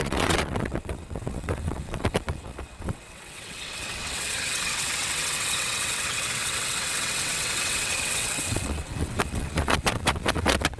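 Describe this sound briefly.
Wind buffeting the microphone in gusts.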